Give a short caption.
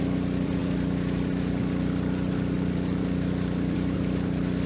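Long-tail boat engine running steadily at a constant speed, its pitch and level unchanging.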